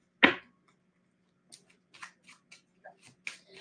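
Tarot cards being shuffled by hand: a string of light, irregular clicks and snaps from about two seconds in, after one short louder sound about half a second in, over a faint steady hum.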